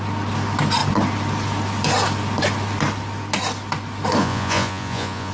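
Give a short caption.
A metal spoon scraping and knocking against a wok as chicken and onions are stirred in a thick frying spice sauce.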